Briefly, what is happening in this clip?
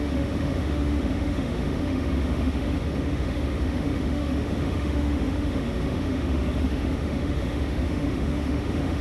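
Steady drone of running machinery: a constant low hum with a steady tone above it, level and unchanging throughout.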